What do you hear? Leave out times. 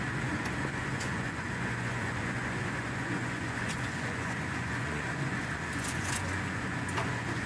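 Steady road traffic: cars running and passing, a continuous hum of engines and tyres.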